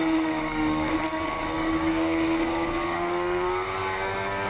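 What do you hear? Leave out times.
600 cc racing motorcycle engine running hard at high revs, its pitch swelling and dipping slowly with the throttle.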